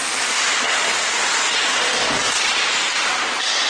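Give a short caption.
Ice hockey play on an indoor rink.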